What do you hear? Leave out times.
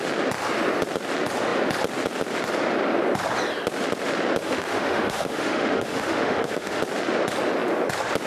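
A 49-shot, 20 mm firework cake (Argento Green Thunder) firing.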